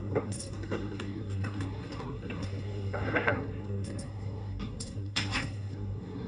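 Light clinks and taps on a stainless steel plate as cucumber slices and carrot pieces are set down on it, with a short scrape about three and a half seconds in and a sharper clink about five and a half seconds in.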